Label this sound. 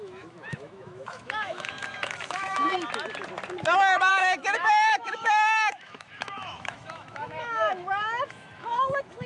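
referee whistle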